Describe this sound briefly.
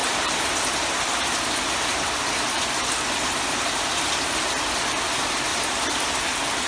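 Heavy rain pouring steadily on a garden, deck and plant pots.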